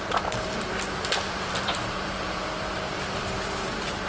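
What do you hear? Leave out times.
Tigercat log loader's diesel engine running steadily as its grapple handles tree-length pine stems.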